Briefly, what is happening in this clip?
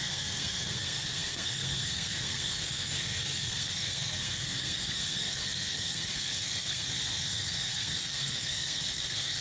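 Steady high drone of insects, a continuous buzz that holds one pitch.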